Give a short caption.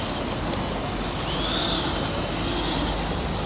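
Electric drive motor and gears of a radio-controlled 6x6 Mercedes truck whining, the pitch rising and falling as the throttle changes, with its tyres running over dirt and dry leaves.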